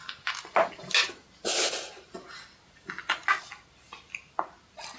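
A cat chewing dried matatabi (silvervine) fruit, giving short, sharp crunches and clicks at uneven intervals, with a brief rustle about two seconds in.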